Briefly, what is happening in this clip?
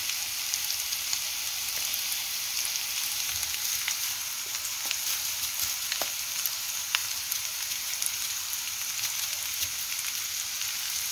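Carrots, onion and pieces of pork fat sizzling steadily in a frying pan, a high hiss of hot fat with scattered crackles and pops.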